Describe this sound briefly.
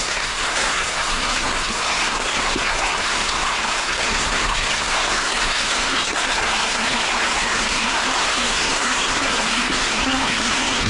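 Mountain stream running over rocks, a steady rushing that grows gradually louder, with a few sharp clicks scattered through it.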